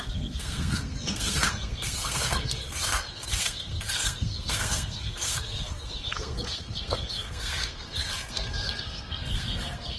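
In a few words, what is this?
knocking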